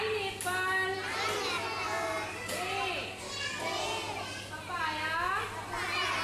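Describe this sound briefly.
A group of young children's voices talking and calling out together, with no clear words.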